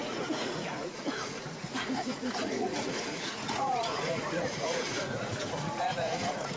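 Voices of several riders talking and calling out some way off, over a steady hiss, with a single sharp click about three and a half seconds in.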